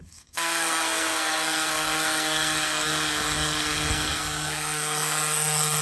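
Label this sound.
angle grinder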